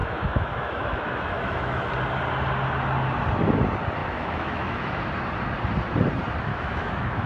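Steady outdoor background roar, with a few low bumps of wind buffeting the microphone.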